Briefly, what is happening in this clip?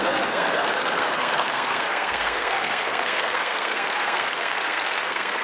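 Theatre audience applauding, mixed with laughter. The clapping breaks out suddenly and holds steady.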